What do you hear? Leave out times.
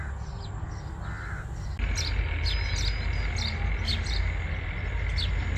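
Outdoor bird sounds.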